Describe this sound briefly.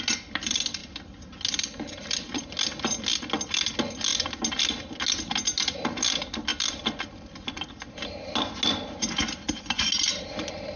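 Can-Am HD 3500 winch free-spooling as its cable is pulled off the drum by hand, the drum and gears clicking and rattling in quick, irregular runs with short pauses.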